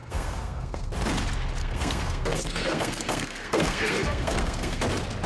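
Film-soundtrack gunfire: many rifle and gun shots fired in quick, overlapping volleys, dense through most of the stretch.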